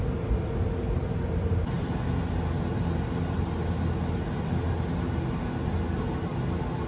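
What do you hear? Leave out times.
Steady running noise of an ATR 72's turboprop engines and propellers, a loud even roar with a low held hum.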